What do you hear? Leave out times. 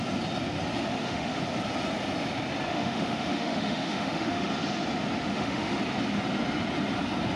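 BR Standard Class 7 'Britannia' Pacific steam locomotive and its coaches passing at speed on the main line, with wheels clattering over the rail joints and a loud rush that builds as the engine draws level.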